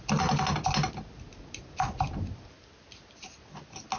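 A run of sharp clicks and taps: a quick flurry in the first second, two more clicks about two seconds in, then a few faint ticks.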